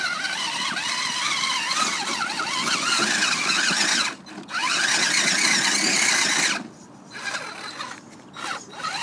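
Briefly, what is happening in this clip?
Electric motor and geared drivetrain of a Traxxas Summit RC rock crawler whining as it climbs rocks in low gear. The whine wavers in pitch and starts and stops in many short throttle bursts.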